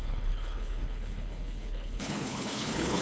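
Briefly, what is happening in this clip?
Cadillac Gage V-100 armoured car driving.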